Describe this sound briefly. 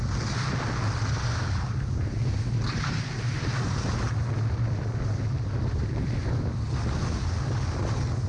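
Strong wind buffeting a GoPro action camera's microphone: a loud, steady rushing rumble.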